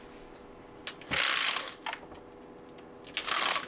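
A window being pushed open: two short scraping rushes, each about half a second long, the second near the end.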